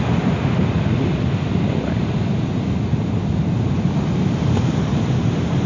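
Ocean surf breaking on the beach: a steady rushing wash of waves.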